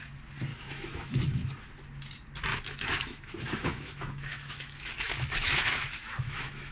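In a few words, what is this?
plastic bag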